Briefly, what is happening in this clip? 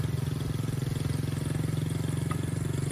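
Yamaha TT-R110 youth dirt bike's 110 cc four-stroke single-cylinder engine running as the bike is ridden along, its note mostly steady and easing off briefly a few times.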